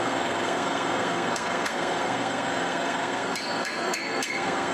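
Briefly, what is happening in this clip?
Hammer blows on a steel chisel held against a steel plate, struck irregularly in small clusters. A steady, loud machine hum runs underneath.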